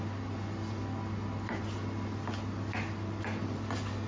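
Chef's knife cutting vine tomatoes on a plastic cutting board: about six sharp knocks of the blade hitting the board, spaced unevenly, the loudest about three seconds in. A steady low hum runs underneath.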